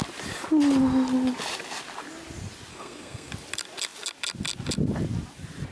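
A short hummed voice sound, falling slightly in pitch, then a quick run of sharp clicks and a brief murmur, against quiet outdoor background.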